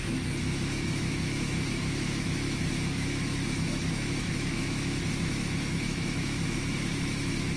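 Triumph three-cylinder sportbike engine firing up, then idling steadily at about 1,400–1,500 rpm.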